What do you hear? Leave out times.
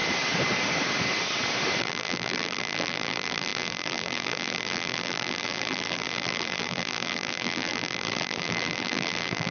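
Handheld hair dryer blowing steadily: a rushing air noise with a thin, steady whine. It is drying a freshly sprayed coat of leather dye.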